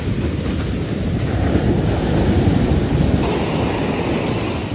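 Ocean surf from a large hurricane swell breaking and whitewater washing up the beach, with wind buffeting the microphone as a low rumble. A little over three seconds in, the hiss of the wash grows stronger.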